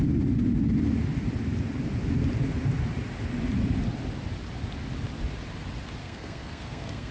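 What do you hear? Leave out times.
Steady rain hiss.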